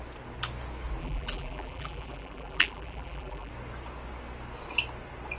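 Soft close-miked eating sounds: quiet chewing of cheesecake with a few small clicks, the sharpest about two and a half seconds in, then a couple of small sips of milk from a mug near the end.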